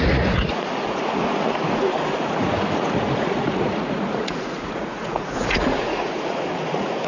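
Steady rushing wash of sea surf on a rocky shore, with a sharp click about halfway through.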